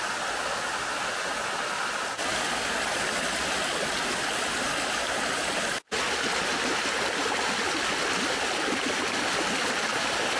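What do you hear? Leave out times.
A small waterfall pouring into a stream pool makes a steady rush of water. Its loudness jumps up or down abruptly several times.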